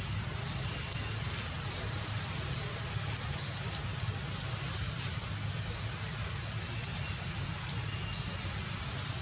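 Outdoor ambience: a steady high buzz and a short rising high call repeated every second or two, over a low steady rumble.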